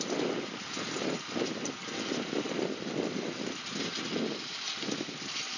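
New Holland tractor running steadily in the field as it pulls a Claas twin-rotor rake through mown grass.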